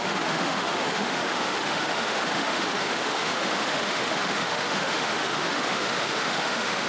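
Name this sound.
water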